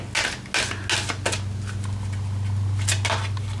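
A deck of oracle cards being shuffled by hand, in an awkward, halting shuffle: sharp snaps of cards slapping together about four times in the first second and a half, then twice more near the end.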